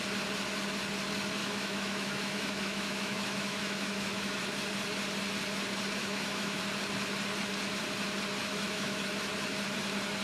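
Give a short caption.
Concrete mixer truck running steadily, a constant engine and drum hum with one steady low tone, as it discharges down its chute.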